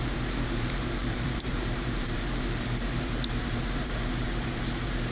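Nestling bird giving a series of about ten short, high-pitched begging cheeps as it is hand-fed chopped worm, each note slurring quickly downward, the loudest about one and a half seconds in.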